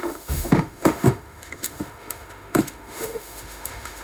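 A fabric-covered cutlery canteen case being handled and opened: a few knocks and clicks in the first second and a half, and one more about three seconds in.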